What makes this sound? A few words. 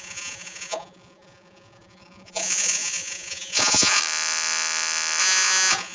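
TIG welder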